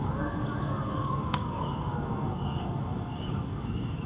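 Rural ambience of insects, likely crickets: short high-pitched chirps repeating from about three seconds in, over a low steady rumble. A faint tone falls slowly in the first two seconds, and there is a single click.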